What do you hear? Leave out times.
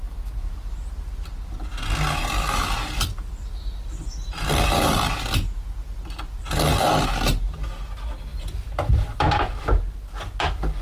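Marking knife drawn along a try square across a wooden board.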